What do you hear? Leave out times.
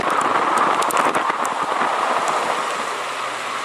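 Bass boat's outboard motor running at speed, with rushing wind and water noise and scattered light ticks of rain.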